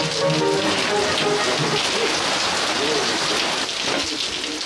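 Heavy downpour pelting the street and pavement: a steady, loud hiss of rain with dense spattering drops.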